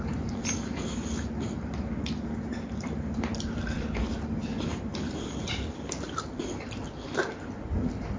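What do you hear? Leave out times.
Close-miked eating sounds: a person chewing rice and fish with the mouth closed.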